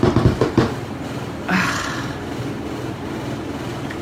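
A rapid run of light taps and clicks in the first second as a clear acrylic stamp block is tapped against an ink pad to ink it. Quiet handling noise follows.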